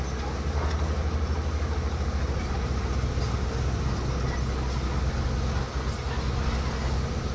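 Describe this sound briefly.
Heavy earthmoving machine's diesel engine running steadily, a continuous low-pitched drone with mechanical noise over it.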